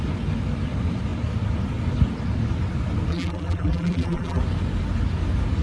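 Steady low rumble with a fainter hiss above it: outdoor background noise.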